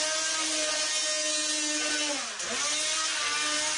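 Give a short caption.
Power tool's electric motor running at high speed, its pitch sagging several times as it is pushed into the work and picking up again.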